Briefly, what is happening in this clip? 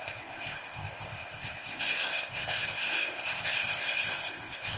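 Sliced onions, tomatoes and ginger being slid from a plate into a stainless steel pot of heating water, over a steady low hum.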